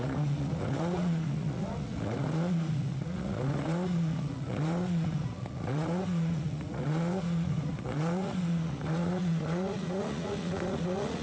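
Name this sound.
race car engine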